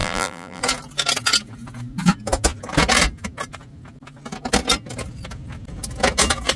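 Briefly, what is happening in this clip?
Metal clinks and rattles from the coil burners and metal drip pans of an electric stove as they are lifted out and set down.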